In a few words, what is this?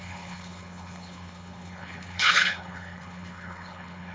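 spoon on pan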